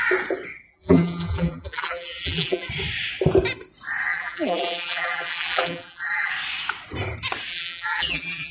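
Zebra finches and other cage birds calling with short, repeated chirps. A sudden loud burst of noise comes close by just before the end.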